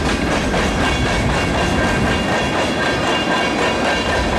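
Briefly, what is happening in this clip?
A freight train passing at close range.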